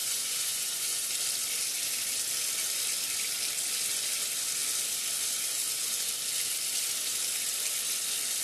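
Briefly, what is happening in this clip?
Kitchen tap running steadily into a stainless steel sink, a continuous even hiss of water.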